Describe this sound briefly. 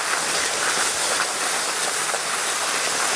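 Steady rushing hiss of skis sliding over groomed snow, mixed with wind buffeting the microphone.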